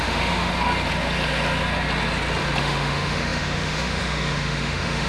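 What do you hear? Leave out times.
Ventrac compact tractor running with its Tough Cut brush-cutter deck spinning as it mows overgrown brush, a steady engine-and-blade drone.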